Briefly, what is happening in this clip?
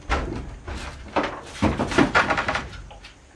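A rooster crows.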